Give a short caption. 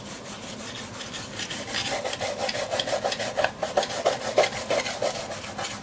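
Toothbrush bristles scrubbing the body of an old film camera in bouts of quick, rapid strokes, with brief pauses between bouts.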